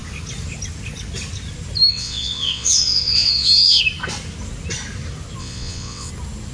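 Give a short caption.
Wild birds calling.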